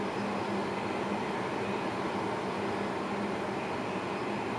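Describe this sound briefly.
Steady running noise of a train heard inside the driver's cab, with a constant low hum.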